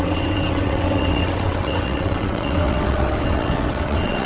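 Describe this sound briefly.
A forklift with a paper roll clamp runs steadily with a low engine rumble and a steady hum that comes and goes.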